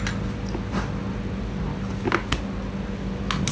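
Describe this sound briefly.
Scattered light clicks and taps of small hard objects being handled, over a steady low hum.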